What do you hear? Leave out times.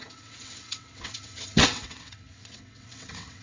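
A kitchen appliance runs with a steady low hum.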